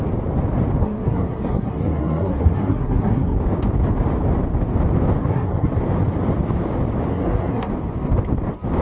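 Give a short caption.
Strong wind buffeting the microphone on the deck of a sailing trimaran under way, mixed with the rush of water along the hulls. A few brief clicks are scattered through it.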